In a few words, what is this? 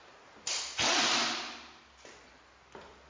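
impact wrench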